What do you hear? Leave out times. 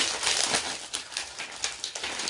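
Packaging crinkling and rustling as it is handled, in a run of irregular crackles.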